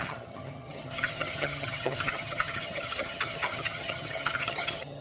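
Wire whisk beating a dozen raw eggs in a stainless steel bowl: a fast run of clinking, scraping strokes against the metal that starts about a second in and stops near the end.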